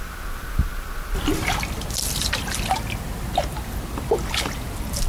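Water dripping and plinking from paddling a canoe on still water: scattered small drips and plinks at no steady rhythm. They begin about one and a half seconds in, after a quieter stretch of faint hiss.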